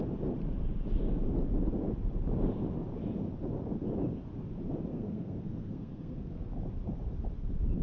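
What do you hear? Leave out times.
Wind buffeting an outdoor live camera's microphone, a rumbling low rush that swells and eases in gusts. A few faint, short high chirps come through now and then.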